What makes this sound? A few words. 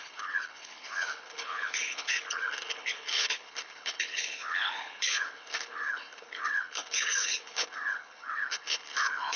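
animal call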